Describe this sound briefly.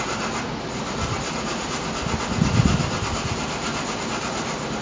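2H graphite pencil rubbing and scratching across drawing paper in long shading strokes, with a few soft knocks and one sharp click against the drawing board.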